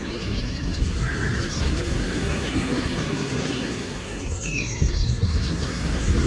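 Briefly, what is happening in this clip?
Several wild birds singing and calling in short chirps and trills, over a steady low rushing background noise.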